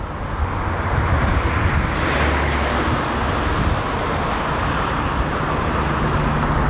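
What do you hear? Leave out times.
Road traffic noise: a steady rush of car tyres and engines on a city street.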